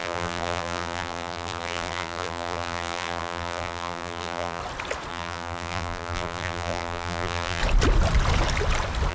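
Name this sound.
water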